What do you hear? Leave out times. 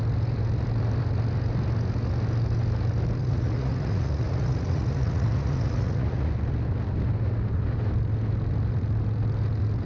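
Harley-Davidson Sportster 883's air-cooled V-twin running under way through straight shotgun exhaust pipes, a steady deep hum.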